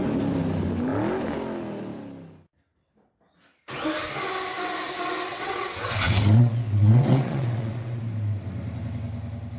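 Car engine revving up and down, fading out about two and a half seconds in. After a short silence a Holden VH Commodore's engine comes in abruptly, running, is blipped twice in quick succession and settles back to a steady idle.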